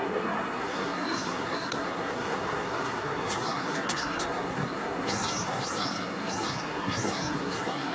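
A small bird chirping over a steady outdoor background hiss: a few scattered calls, then a quick run of about six sweeping chirps in the second half.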